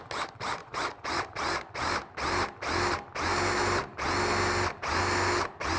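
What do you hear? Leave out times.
Cordless drill boring a hole through two clamped sheet-metal straps.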